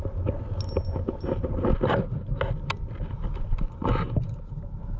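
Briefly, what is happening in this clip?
Irregular clinks, knocks and scrapes of a trad climber's gear rack, carabiners and cams, and of hands and shoes on rock as the climber moves up a crack. Under them runs a steady low rumble of wind on the microphone.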